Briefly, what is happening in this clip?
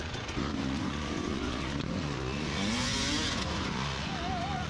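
Enduro dirt bike engines running and revving, their pitch rising and falling again and again.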